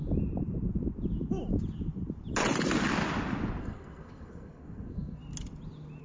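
A single shotgun shot about two and a half seconds in, ringing off in a long fading echo across the range, over a low rumble of wind on the microphone.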